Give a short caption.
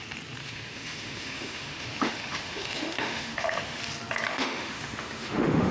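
Chicken lollipops sizzling in a thick sauce in a nonstick frying pan, with a steady hiss under irregular scrapes and knocks of a silicone spatula against the pan as they are stirred and coated.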